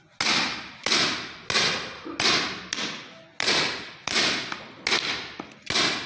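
Hammer blows on steel hollow-punch cutters, punching ring holes through curtain fabric on a wooden block: about ten sharp metallic strikes, roughly one every two-thirds of a second, each ringing out briefly.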